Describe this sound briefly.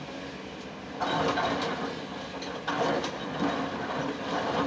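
Kobelco 220 hydraulic excavator digging into broken rock.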